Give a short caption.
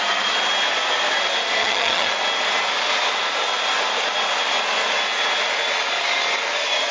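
Handheld rotary polisher with a foam pad running steadily against car paintwork, cut-and-polishing to remove scratches.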